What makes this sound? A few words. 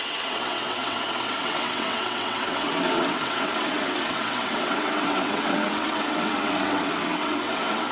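wood lathe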